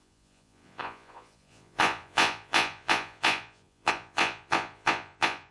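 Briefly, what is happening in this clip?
Hand hammer striking a hot steel bar on the anvil face, drawing out a taper.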